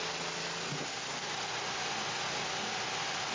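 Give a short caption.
Craftex mini portable dust collector (3/4 HP blower) running steadily, a constant motor whir and air rush as it pulls sawdust through the hose.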